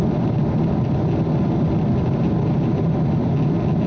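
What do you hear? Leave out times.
Steady cabin noise of a jet airliner in flight: an even, low engine and airflow rumble heard from inside the cabin at a window seat, with a faint steady hum above it.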